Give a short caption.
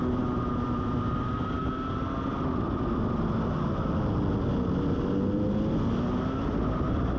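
Ferrari F2004 Formula 1 car's 3.0-litre V10 engine running at speed, heard from onboard. The engine note rises and falls repeatedly with the throttle.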